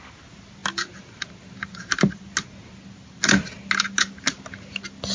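Snap Circuits pieces being pressed onto the plastic base grid, their metal snap connectors clicking into place: a run of sharp, irregular clicks, the loudest a little past halfway.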